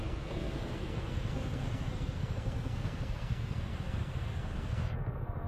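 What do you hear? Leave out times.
Car being driven: a steady low rumble of engine and road noise.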